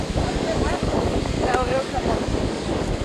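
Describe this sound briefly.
Cascade Geyser erupting: a steady rush of water and steam.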